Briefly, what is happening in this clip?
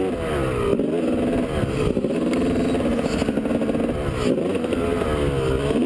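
Honda two-stroke motocross bike engine revving up and falling back again and again as the throttle is opened and shut through corners and over jumps.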